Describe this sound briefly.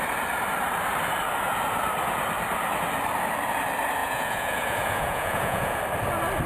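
Maroon passenger coaches of a steam-hauled express passing close by at speed, a steady loud rush of wheels running on the rails.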